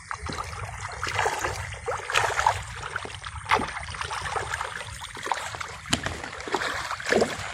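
Small, irregular splashes and plops at a pond surface as murrel (snakehead) fish break the water.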